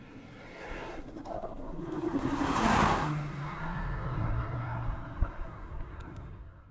Subaru Impreza STI drive around to the left
around, drive, Impreza, STI, Subaru